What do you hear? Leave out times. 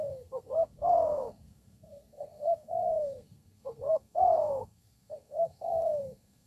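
Doves cooing.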